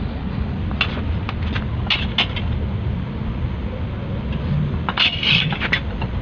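Light metallic clicks and clinks of a steel ruler and steel square being set against and lifted off square steel tube: a few scattered ticks in the first half, then a quick cluster of clinks about four and a half seconds in.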